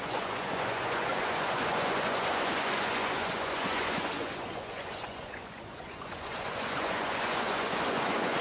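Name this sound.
ocean waves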